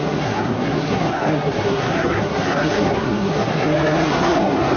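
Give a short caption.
Small boat's outboard motor running steadily at cruising speed, with water and wind noise around it.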